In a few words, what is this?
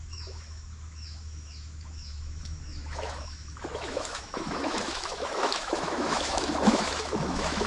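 water splashing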